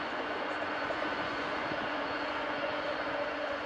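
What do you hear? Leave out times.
Boeing 747-400F's turbofan engines at taxi power: a steady rushing roar with a steady high whine over it.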